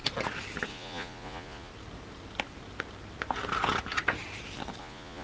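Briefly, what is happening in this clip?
Pages of a photobook being turned by hand: soft paper rustles and small taps.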